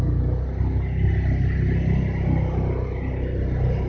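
Engine of an off-road vehicle running steadily, heard from inside its cab.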